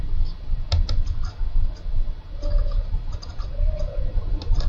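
Computer mouse clicking, a handful of sharp, scattered clicks over a low steady hum.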